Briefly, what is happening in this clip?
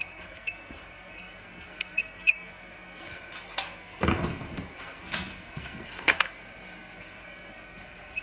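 Handling noise of plastic feed sacks and plastic supplement tubs.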